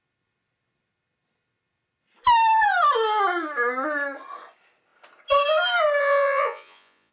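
Great Dane howling twice. The first howl is long and slides down from high to low, wavering at the end. The second, shorter one comes about a second later and holds a steadier pitch. It is a hungry dog's whiny tantrum for food.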